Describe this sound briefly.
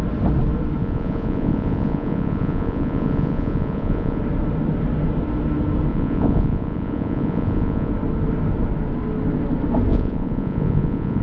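Steady tyre and engine noise of a car cruising at freeway speed, with a few faint clicks.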